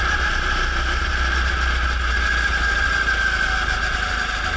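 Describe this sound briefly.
Go-kart engine running at racing speed, heard from the kart itself, with a heavy low rumble underneath.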